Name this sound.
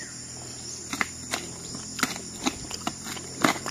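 coconut scraping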